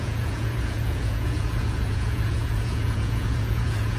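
A steady low hum with a rumble underneath and a faint hiss, unchanging throughout.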